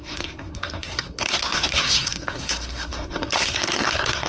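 Plastic packaging crinkling and rustling as it is pulled open by hand. The noise is faint at first, thickens about one and a half seconds in, and is loudest near the end as a zip-lock bag is opened.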